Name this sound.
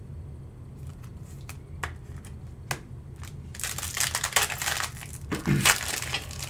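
foil wrapper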